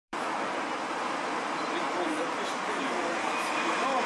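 Steady outdoor background noise, the even hiss of distant road traffic, cutting in abruptly just after the start, with faint voices underneath.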